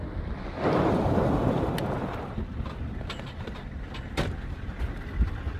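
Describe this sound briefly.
A military vehicle driving over a gravel track.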